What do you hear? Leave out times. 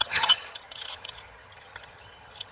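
Fence wire being wrapped and pulled tight around a wooden post by gloved hands: scattered small clicks and scrapes of the wire.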